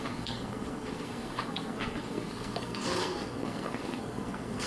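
A person chewing and eating, quietly, with soft wet mouth sounds, small clicks and a couple of brief breathy smacks or slurps.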